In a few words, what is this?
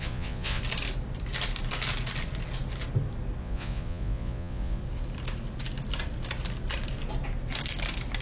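spoon and bowl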